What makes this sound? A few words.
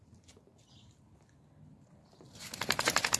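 dog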